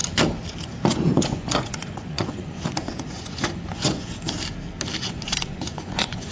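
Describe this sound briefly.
A plastic card scraping and clicking against a door's spring latch as it is worked and wiggled into the gap between door and frame.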